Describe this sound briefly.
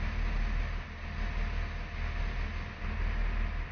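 Train running, heard from inside the passenger carriage.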